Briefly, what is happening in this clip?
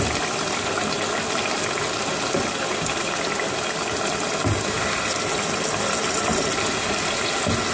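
Cornstarch-coated eggplant slices deep-frying in hot oil in a pot: a steady bubbling sizzle, with a few light clicks as the slices are turned with tongs.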